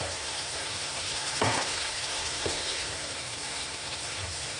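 Chana dal in masala and water simmering and sizzling in a nonstick wok as a wooden spoon stirs it. The spoon knocks sharply against the pan about one and a half seconds in, with a couple of lighter taps.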